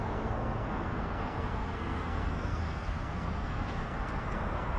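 Busy road traffic: a steady, loud rumble and hiss of passing cars.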